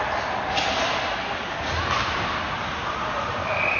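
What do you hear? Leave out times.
Ice hockey play.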